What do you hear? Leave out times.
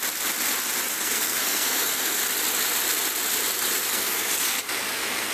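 A 16-spindle high-speed braiding machine running steadily, its spinning bobbin carriers and gearing making a loud, even mechanical noise as it braids cord.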